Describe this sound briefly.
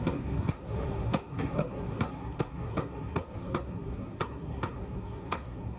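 Small hammer tapping at a gear pattern in a sand mould.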